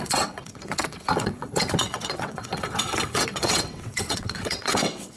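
A steel three-jaw gear puller and the parts of a dismantled CVT driven clutch clink and knock together as they are handled. The knocks and clinks come irregularly, some with a short metallic ring, and the loudest is about four and a half seconds in.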